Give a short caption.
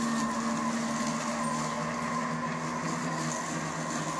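Robomow RM510 robotic lawnmower mowing, its battery-powered electric motors giving a steady whirring hum.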